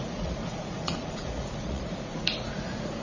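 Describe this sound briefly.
Fingers mixing rice and fish curry on a stainless steel plate: soft squishing with a few sharp clicks of fingers and nails against the steel.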